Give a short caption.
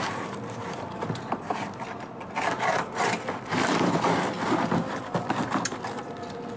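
Cardboard wrapping and packing tape being torn open and unfolded by hand: irregular crackling, ripping and rustling with sharp scrapes.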